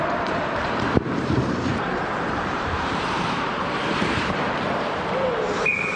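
Ice hockey game noise picked up by a net-mounted camera: skates scraping the ice, players calling out, and wind-like rushing noise on the microphone. There is one sharp stick-and-puck crack about half a second in, and a high steady tone starts near the end.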